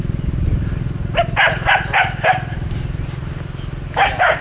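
An animal calling in two quick runs of about five short calls each, the first about one and a half seconds in and the second near the end, over a steady low rumble.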